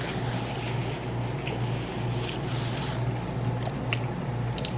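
A person chewing a mouthful of turkey burger on focaccia bread, with a few faint wet mouth clicks, over a steady low hum.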